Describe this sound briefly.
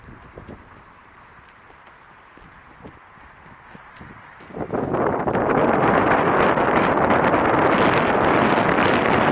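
Wind blowing across a camera microphone.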